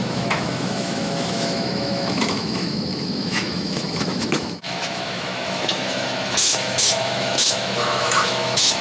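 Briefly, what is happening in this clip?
Paint sprayer spraying exterior brick.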